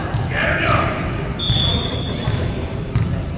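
Voices calling out in a gymnasium during a volleyball match, with one short, steady referee's whistle blast about one and a half seconds in.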